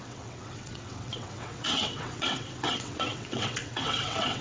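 A metal spatula scrapes and knocks against a pan, stirring fried shallots, garlic and chili in hot oil, which sizzles. For about the first two seconds there is only a low, steady sizzle. Then come scraping strokes about twice a second.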